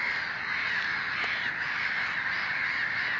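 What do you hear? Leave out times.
Many birds calling over one another in a dense, unbroken chorus of short chirping calls.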